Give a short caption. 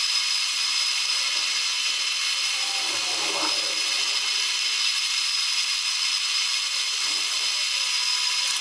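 Metal lathe running with a steady high hum made of many tones, while the cutting tool turns a brass ring blank.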